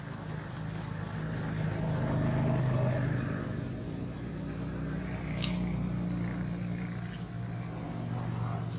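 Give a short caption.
A motor vehicle passing.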